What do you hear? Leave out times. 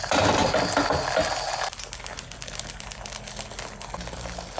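Beaten egg sizzling in a hot nonstick frying pan.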